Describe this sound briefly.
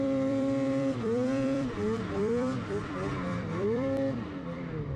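Lynx Boondocker snowmobile's 850 E-TEC two-stroke engine running under throttle in deep snow.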